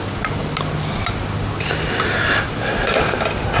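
A few light, sharp clicks, four of them in the first second or so and two more near the end, with a faint rustle between: small metal and packaging items being handled on a rock.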